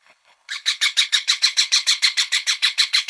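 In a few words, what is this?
parakeet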